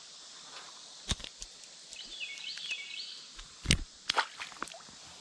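A few sharp clicks and knocks over faint outdoor hiss as a small, just-caught bass is handled, the loudest cluster about three and a half seconds in. A short, high chirping call sounds in the middle.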